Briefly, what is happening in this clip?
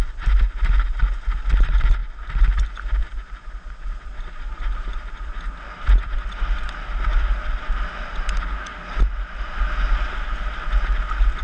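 Heavy wind buffeting on the bike-mounted camera's microphone as a mountain bike rides fast down a dirt singletrack. Frequent rattles and knocks come from the bike as it runs over the rough, rocky trail.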